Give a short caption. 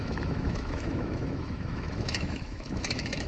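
Mountain bike rolling fast down a dirt trail: tyre and wind rumble with the bike rattling and clicking over the rough ground.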